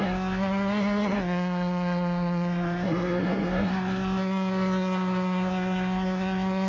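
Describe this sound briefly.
Formula 3 single-seater's engine heard onboard under hard acceleration, pitch climbing in each gear with brief dips at several upshifts.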